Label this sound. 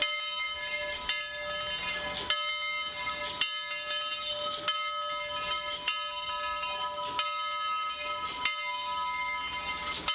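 steam locomotive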